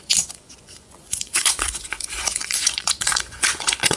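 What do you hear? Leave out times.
A Hi-Chew chewy candy's paper wrapper being peeled open and crumpled by hand.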